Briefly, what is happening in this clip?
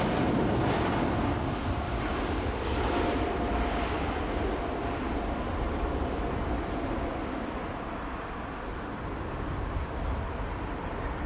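Boeing 747-8's four GEnx-2B turbofans at take-off thrust during the take-off roll and rotation: a steady jet roar with a whining tone.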